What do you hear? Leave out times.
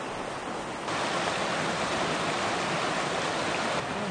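Small mountain stream rushing over rocks.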